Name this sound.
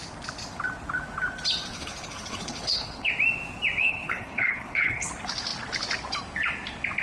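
bird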